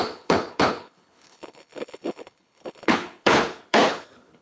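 A mallet striking a wooden rail to knock a glued domino joint together: three sharp knocks in quick succession, a short pause, then three more.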